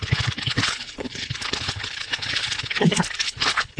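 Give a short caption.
Scissors cutting through pattern paper in a run of quick snips, with the paper rustling as it is guided.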